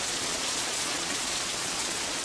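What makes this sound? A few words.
rain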